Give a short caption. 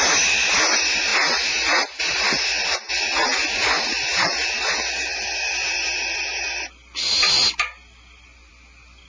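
Barn owls hissing.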